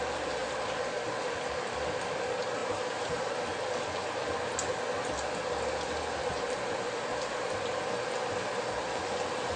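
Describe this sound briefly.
Hot oil in a wok bubbling and sizzling steadily as cornstarch-coated shiitake mushroom strips deep-fry, with scattered small crackles.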